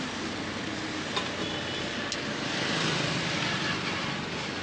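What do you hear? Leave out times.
Steady road-traffic noise beside a roadside grill stall.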